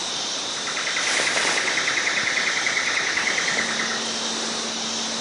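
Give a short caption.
Forest insects calling: a steady high buzz.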